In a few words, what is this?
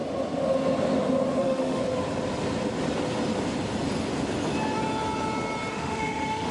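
freight train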